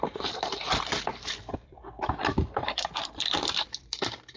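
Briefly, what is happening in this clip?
Cardboard trading-card boxes being handled and opened by hand: an uneven run of clicks, taps and rustles.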